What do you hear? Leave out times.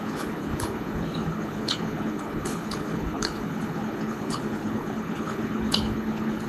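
Close-up eating sounds: wet squishing and irregular little clicks and smacks as a man chews and works rice and chicken liver curry together with his fingers. A steady low hum runs underneath.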